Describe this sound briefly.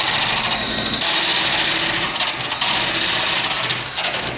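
Power drill with a hole saw cutting a hole through a ceiling panel, a steady grinding buzz with a few brief dips.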